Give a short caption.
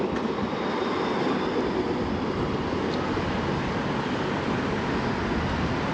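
Bombardier Flexity Classic low-floor tram running past on street track: steady rolling and motor noise mixed with city traffic.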